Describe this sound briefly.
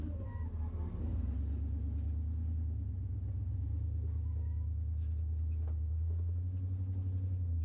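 Off-road vehicle engine running at low revs under load as it crawls up a rock climb, its note rising and falling a little as the throttle is worked, with an occasional sharp knock.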